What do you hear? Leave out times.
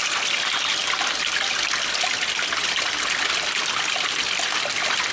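Small homemade pump-fed rock waterfall, water trickling and splashing down the stones into a shallow pool.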